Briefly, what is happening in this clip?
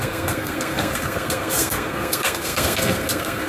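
Close-up eating sounds: mouth chewing and smacking on deep-fried chicken, with irregular sharp clicks and crunches as it is bitten and picked apart by hand, over a faint steady hum.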